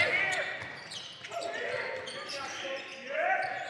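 Basketball bouncing on a wooden court floor as it is dribbled, with faint players' voices calling out in a sports hall.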